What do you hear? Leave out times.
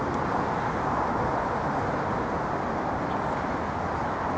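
Steady city road-traffic noise: a continuous, even rumble of passing cars, buses and trucks with no single event standing out.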